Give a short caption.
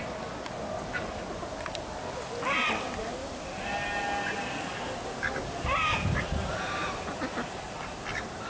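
Geese and ducks calling in an aviary.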